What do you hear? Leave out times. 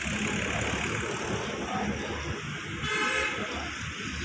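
Tractor diesel engine running steadily with a low rumble.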